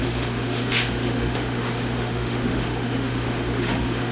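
Steady low hum, with a few faint light clicks from a hand nut driver turning the small 7mm screw at the top of a headlight.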